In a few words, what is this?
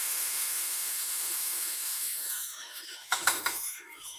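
frying food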